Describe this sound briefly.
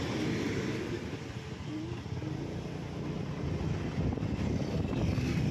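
Motorcycle on the move: wind rushing over the microphone with steady engine and road noise.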